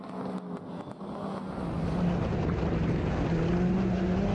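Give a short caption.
Race car's engine running hard on track, its pitch climbing under acceleration and dropping back repeatedly as it shifts and lifts for corners.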